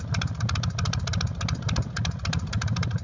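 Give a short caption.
2005 Big Dog chopper's carbureted 117 cubic inch S&S V-twin idling steadily through its Paul Yaffe 2-into-1 SuperTrapp exhaust, a rapid, even run of exhaust pulses.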